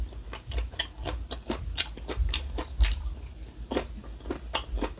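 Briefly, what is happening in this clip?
Close-miked eating: a person chewing and biting food, with many sharp crunchy bites and mouth clicks, including bites into fried dumplings and tteokbokki noodles.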